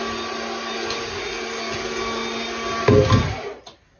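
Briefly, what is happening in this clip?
Small electric hoist motor whining as it lifts a bundle of sawmill slabs, first in short starts and stops.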